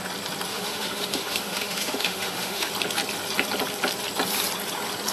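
Squid adobo simmering in its ink sauce in a pan, with small scattered clicks of a ladle stirring through the squid, over a steady low hum.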